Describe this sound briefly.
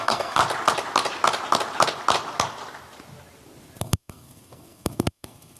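A small group applauding.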